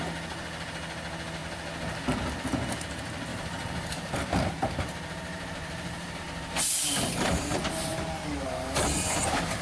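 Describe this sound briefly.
Compressed-natural-gas engine of an AutoCar ACX front-loader garbage truck running while its Curotto-Can arm grabs, lifts and tips a recycling cart, with whining hydraulics and knocks and clanks of the cart.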